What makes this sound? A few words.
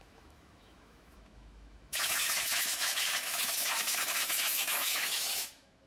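compressed air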